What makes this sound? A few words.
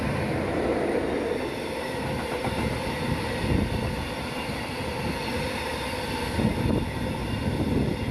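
freight train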